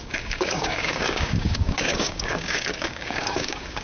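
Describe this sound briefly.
Mountain bike riding over a rocky trail: tyres crunching on gravel and stone, with the bike clattering and rattling over rocks in many quick knocks.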